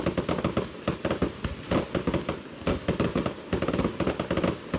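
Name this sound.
fireworks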